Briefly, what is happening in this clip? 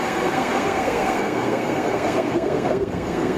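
SEPTA Market-Frankford Line Adtranz M4 subway train pulling into an underground station and running close past, its wheels rumbling on the rails as it comes in to stop.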